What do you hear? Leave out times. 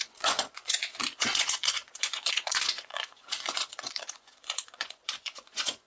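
Metallized anti-static plastic bags crinkling as they are handled and torn open by hand.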